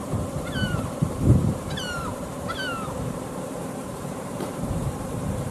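Gulls calling: several short, falling mewing cries, some in quick pairs, over a low rumbling background. A low thud about one and a half seconds in is the loudest sound.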